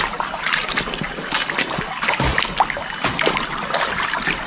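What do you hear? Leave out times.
Shallow stream running over stones and debris: a steady trickling with many small, irregular splashes.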